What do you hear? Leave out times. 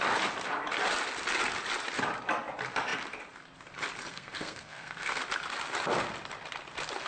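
Plastic courier mailer bag crinkling and rustling in the hands as it is cut open with small scissors and pulled apart, with a few sharp clicks among the rustle.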